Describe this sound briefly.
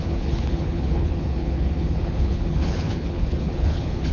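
Single-deck bus under way, heard from inside the passenger saloon: the engine and drivetrain give a steady low rumble with a held engine tone, and a few brief clicks come from the cabin.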